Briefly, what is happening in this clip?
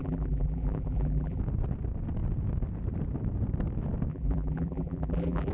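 Freefall wind blasting over a head-mounted camera's microphone: loud and steady, heavy in the low end.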